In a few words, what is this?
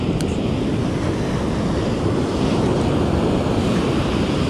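ocean surf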